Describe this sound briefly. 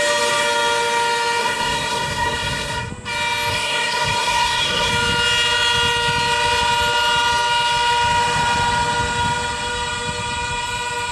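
Bus horns sounding at an elephant standing on the road.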